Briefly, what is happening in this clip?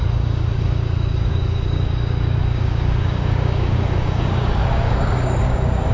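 Motorbike engine running steadily while riding along a highway, mixed with a heavy low rumble of road and wind noise and the traffic around it.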